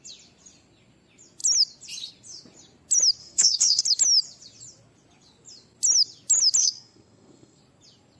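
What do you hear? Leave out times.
White-eye (pleci) singing in the ngalas style.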